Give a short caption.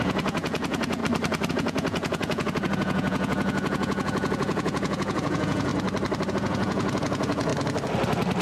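Single-cylinder two-stroke hot-bulb engines of vintage Landini tractors running hard while pulling ploughs: a loud, rapid, even popping exhaust beat like a machine gun. The beat changes pitch at a few points as different tractors come in.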